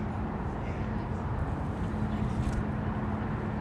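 Steady outdoor background noise with a low, steady hum and faint distant voices.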